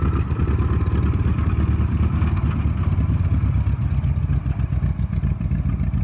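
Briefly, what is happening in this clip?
Caterpillar 22 crawler tractor's four-cylinder engine running under load as it pulls a tumblebug scraper, with rapid, even exhaust beats.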